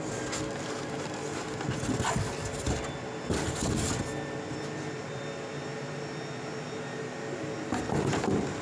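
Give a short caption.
Plastic packaging crinkling and packing material rustling in short bursts as items are handled inside a printer's shipping carton, over a steady background hum.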